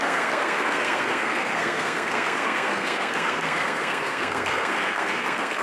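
Congregation applauding steadily, a dense, even clapping.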